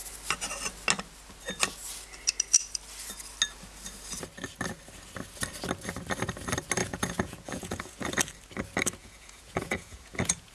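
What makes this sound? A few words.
hand drill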